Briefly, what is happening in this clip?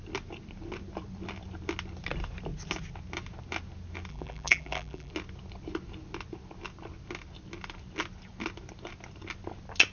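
Close-miked eating of ruby-cocoa-coated ice cream bars: the thin chocolate shell cracking crisply at each bite, with chewing in between.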